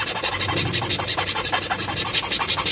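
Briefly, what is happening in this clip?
Hand file scraping along the edge of a thin wooden guitar top piece in steady repeated strokes, in two long spells with a quieter stretch between.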